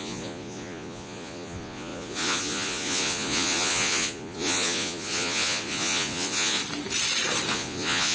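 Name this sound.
bubble wrap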